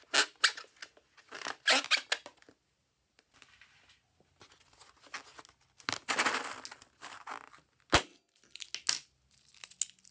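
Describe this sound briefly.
Hands handling and squeezing a rubber balloon over a tray of foamy slime.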